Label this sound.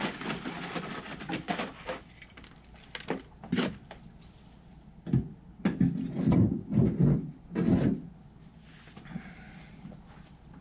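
wood chips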